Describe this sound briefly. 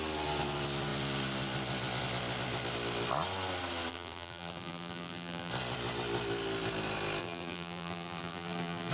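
KTM 65SX single-cylinder water-cooled two-stroke engine in a 1974 KTM Comet moped, running on its stand through an expansion-chamber exhaust.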